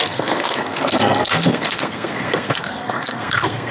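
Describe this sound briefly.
Close-up eating sounds: a crisp fried papad crunching between the teeth, with chewing and wet mouth noises.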